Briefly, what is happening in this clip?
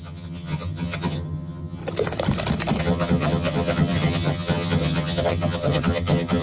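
Wire whisk beating eggs, sugar and vanilla in a glass bowl, its wires clicking against the glass.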